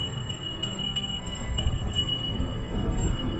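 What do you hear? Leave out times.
Wind and road rumble from riding a bicycle in a large group ride.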